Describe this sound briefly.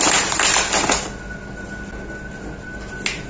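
Nigella seeds sprinkled by hand onto egg-washed bread dough and parchment paper: two short bursts of dry, crackly pattering.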